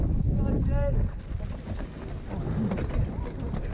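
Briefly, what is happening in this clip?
Wind buffeting a helmet-camera microphone on a mountain bike racing downhill, with a steady rumble of tyres and bike over rough grass.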